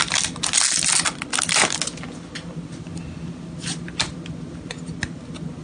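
Foil booster-pack wrapper crinkling and being torn open by hand, a loud crackle lasting about two and a half seconds. Then a few faint clicks as the trading cards inside are handled.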